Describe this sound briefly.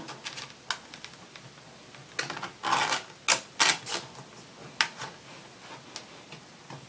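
Irregular clicks and light knocks of a replacement laptop LCD panel being handled and seated into the laptop lid's frame.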